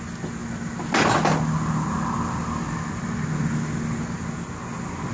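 A quick clatter of a few sharp knocks about a second in, over a steady low hum.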